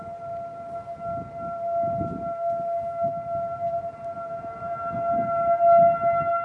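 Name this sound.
warning siren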